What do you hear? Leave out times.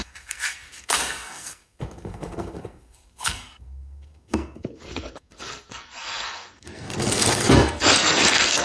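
Packaging being handled.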